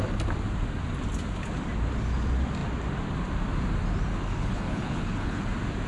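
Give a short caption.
A motor vehicle passes by on a nearby road.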